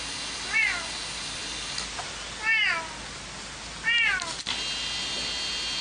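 A domestic cat meowing three times, each meow rising then falling in pitch.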